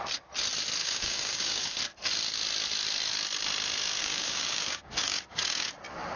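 A power tool working the lug nuts on a car wheel to break them loose. It runs loudly for about four seconds with one brief stop, then in several short bursts as the trigger is pulled and released.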